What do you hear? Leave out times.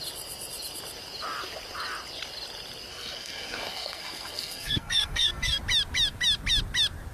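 A string of wild animal sounds: high insect-like trilling and bird chirps.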